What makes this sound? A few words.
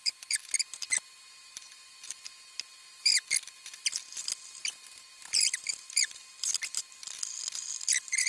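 marker pen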